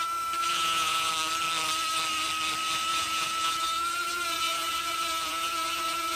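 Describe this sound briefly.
Vintage Dremel 370 rotary tool running with a ball-shaped burr, grinding into pine knot wood: a steady high whine over a rasping, fluctuating grind.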